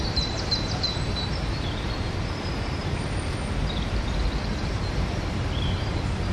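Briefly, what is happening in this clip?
Outdoor park ambience: a steady low rumble of distant city noise, with small birds chirping.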